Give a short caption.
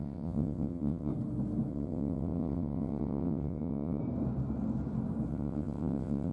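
Electric tram heard from inside while running.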